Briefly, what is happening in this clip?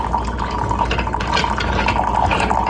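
Coffee trickling and dripping in a Belgian balance siphon coffee maker as the pressure in its brass boiler is released and its tap opened: a faint, continuous liquid trickle with many small clicks.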